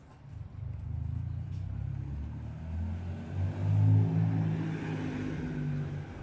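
A motor vehicle passing on the street: a low engine hum that builds about half a second in, is loudest about three and a half seconds in, and fades near the end.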